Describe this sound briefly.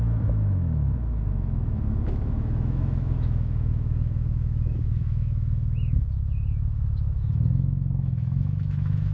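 Exhaust of a 2009 Mitsubishi Eclipse GT's 3.8-litre V6 under way.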